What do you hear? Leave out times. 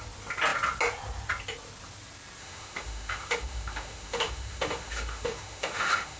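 Chopped carrot and ginger pieces tipped into a plastic blender jug, landing with many light, irregular clicks and taps.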